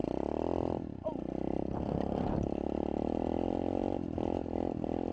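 Dirt bike engine running under throttle while riding through snow. The engine note drops back about a second in, rises again, and cuts out briefly a few times near the end as the throttle comes off and on.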